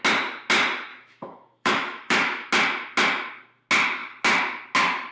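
Wooden club mallet striking homemade wooden wedges set in the top of a maple log: a steady series of sharp knocks, about two a second with a short pause in the middle, each ending in a brief ringing tone. The wedges are being driven in to split the log along its grain.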